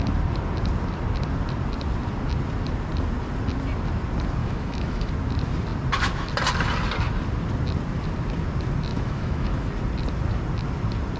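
Outdoor city street ambience: a steady low rumble of distant traffic and air, with faint regular ticks. About six seconds in comes a short, sharp clatter lasting about a second.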